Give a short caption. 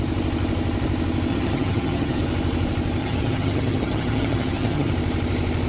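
A boat's engine running steadily at an even speed, with no change in pitch or loudness.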